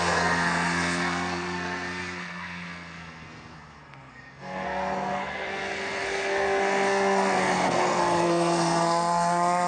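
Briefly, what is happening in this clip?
Sprint race cars at full throttle on a circuit, one after another, engine notes rising through the revs and falling away. The sound changes abruptly a few times as one car's run gives way to another's.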